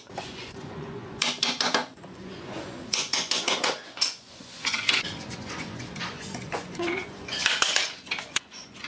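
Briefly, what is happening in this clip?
Hollow-chisel mortiser cutting mortises into a wooden rail: a loud, steady cutting noise with rapid chopping.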